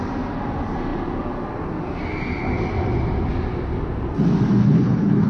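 Steady rumbling ambient noise of an indoor ice hockey rink during play. A faint high tone is heard briefly midway, and about three-quarters of the way through a louder low hum comes in and holds.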